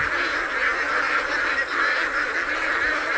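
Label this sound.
duck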